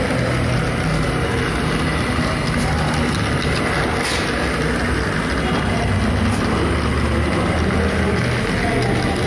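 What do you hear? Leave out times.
Model railway track-inspection motor car running along the layout: its small electric motor and wheels on the rails make a steady running hum, with a few faint clicks now and then.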